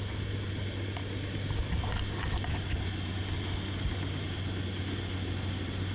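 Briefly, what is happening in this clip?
Small flat-bottom boat's engine running steadily as the boat pushes through mud and marsh grass.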